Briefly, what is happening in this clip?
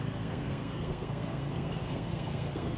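Motorcycle engine running steadily while riding, with wind rushing over the microphone.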